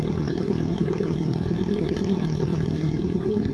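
Old red tractor's engine running steadily with a fast, even firing pulse while the tractor moves slowly, heard up close from the driver's seat. Its note shifts slightly near the end.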